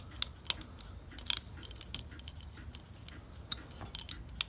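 Light, irregular metallic clicks and taps from a brass clock movement being handled while its mainsprings are oiled, a dozen or so sharp clicks unevenly spaced.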